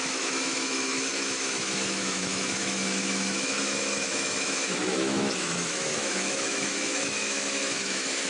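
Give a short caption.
Electric jigsaw running continuously as its blade cuts a curve through laminated particleboard. The motor's pitch wavers a few times as the blade loads in the cut.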